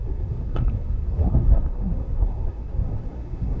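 Steady low rumble of a moving vehicle with wind on the microphone, and one brief high tone about three-quarters of a second in.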